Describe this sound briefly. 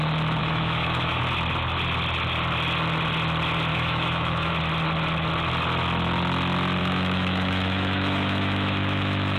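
Motorcycle engine running under steady load on a climb, its note rising and falling a little with the throttle, over wind rush.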